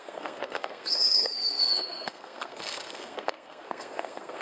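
Ground-fired fireworks going off with a steady crackle of pops. About a second in, a loud whistle sounds for just over a second, falling slightly in pitch.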